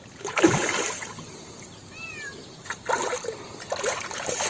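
Water splashing in irregular bursts as a hooked carp thrashes at the surface and a landing net is worked through the water beside a wooden rowboat. The loudest splash comes about half a second in, with more around three and four seconds in.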